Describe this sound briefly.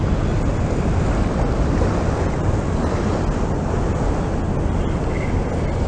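Ocean surf washing with wind blowing across the microphone: a steady rush of noise.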